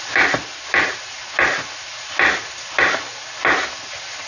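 Kitchen knife chopping zucchini into cubes on a wooden cutting board: about eight sharp knocks of the blade striking the board, unevenly spaced, most well under a second apart.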